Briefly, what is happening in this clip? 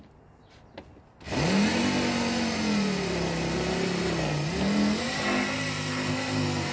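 A few faint clicks.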